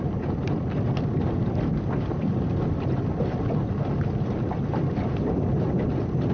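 Choppy water lapping and splashing, with many small sharp splashes scattered throughout, where a large school of redfish is churning the surface; a steady low rumble of wind underneath.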